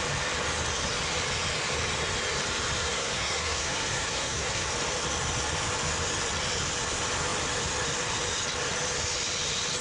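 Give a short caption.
Vertical bandsaw running steadily, its blade cutting through aluminum angle stock.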